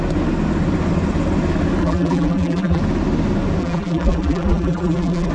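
Steady, loud drone of aircraft engine noise: a low hum with a broad rushing noise over it, unbroken throughout.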